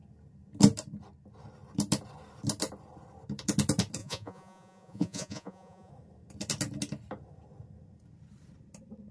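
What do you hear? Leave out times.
Ratcheting metal clicks in short bursts as a screwdriver turns a flat bar wrench inside an Oatey brass shower drain flange, tightening the drain.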